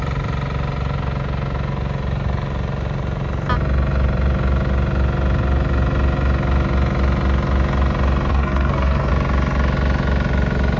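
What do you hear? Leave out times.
Small engine of a walk-behind twin-drum vibratory roller running steadily with a rapid pulsing beat while it compacts gravel.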